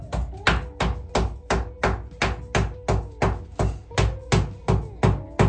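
Hammer blows struck in a steady run of about three a second, about twenty in all, pounding at a firmly fixed fitting to work it loose.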